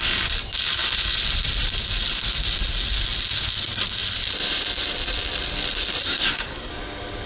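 Stick-welding arc burning steadily with a dense crackle: a 1/8-inch 7018 rod laying a pass on steel plate at about 90 amps DC. It breaks off for a moment about half a second in and stops near the end.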